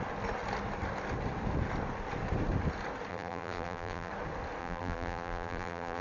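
Wind buffeting the microphone and a steady low rumble from bicycle tyres rolling over brick pavers, with a brief louder bump a little under two and a half seconds in.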